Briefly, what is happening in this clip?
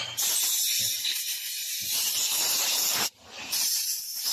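Compressed-air blow gun hissing in four bursts, blowing sand and dirt off wiring connectors. Each burst starts and stops abruptly.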